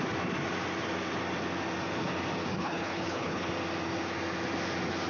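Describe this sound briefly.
XGMA motor grader's diesel engine running steadily as the grader drives along the road, heard from the operator's seat, with a constant hum.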